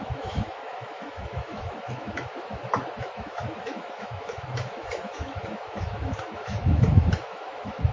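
A Labrador licking a block of ice on a steel plate: scattered wet tongue clicks and smacks at an irregular pace, with a louder low bump about seven seconds in, over a faint steady hum.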